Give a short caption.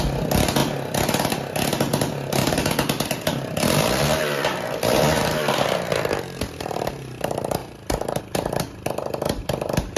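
Hero Splendor's single-cylinder four-stroke engine running on the bare frame, revved up and down several times with a clattering beat.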